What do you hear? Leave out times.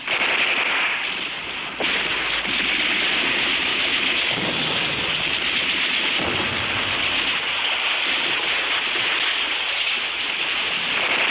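Sustained machine-gun and rifle fire on an old war-film soundtrack.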